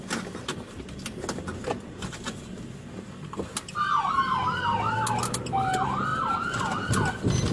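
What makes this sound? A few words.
police siren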